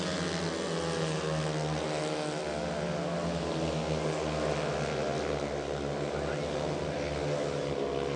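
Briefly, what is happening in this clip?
Speedway motorcycles racing: 500cc single-cylinder methanol-fuelled engines running hard, their pitch rising and falling as the riders go through the bends and down the straights.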